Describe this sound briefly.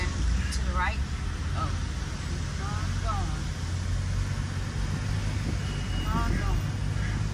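Road and engine noise inside a moving vehicle's cabin: a steady low rumble.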